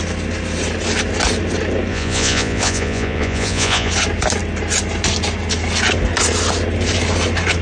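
Small diamond-painting craft pieces being handled and sorted into piles on a table: soft rustling with a scattering of sharper taps and clicks every second or so. A steady low hum runs underneath.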